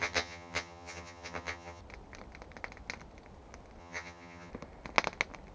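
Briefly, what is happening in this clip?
Wood campfire burning and crackling, with frequent irregular sharp pops and a few louder snaps.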